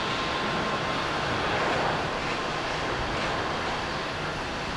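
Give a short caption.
Airbus A350-1000's Rolls-Royce Trent XWB turbofans at takeoff thrust during the takeoff roll and climb-out. The sound is a steady rush of jet noise with several high, steady whining tones running through it.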